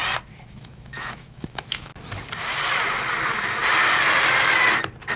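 Cordless drill/driver with a long bit driving a pocket screw into wood. A brief spin at the start is followed by a steady run of about two and a half seconds that gets louder in its last second, and there are a few sharp clicks near the end.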